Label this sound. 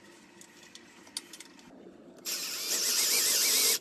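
cordless drill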